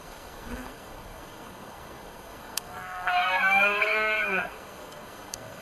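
Red deer stag roaring in the rut: one call of about a second and a half, about three seconds in, its pitch falling at the end.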